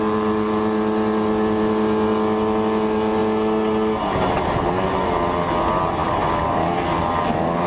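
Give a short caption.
Racing snowmobile engine run hard around an ice oval, heard from on board. It holds a steady high pitch down the straights.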